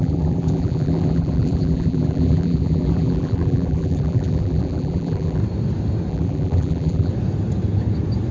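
Steady loud low rumble inside a jet airliner's cabin as it rolls along the runway, the jet engines and the rolling on the runway heard together.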